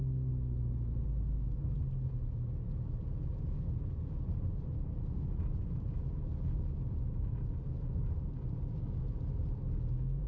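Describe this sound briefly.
Car cabin noise while driving on a rain-wet road: a steady low hum of engine and tyres.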